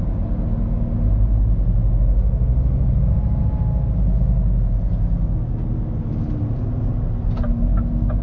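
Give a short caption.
Scania P410 truck's diesel engine running with road rumble, heard from inside the cab on the move.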